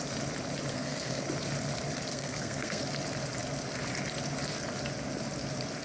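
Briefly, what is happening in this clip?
Battered chicken pieces frying in hot vegetable oil in a wok: a steady sizzle with small scattered pops, as the pieces are stirred and separated with a wooden spoon.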